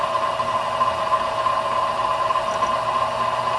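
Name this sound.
milling machine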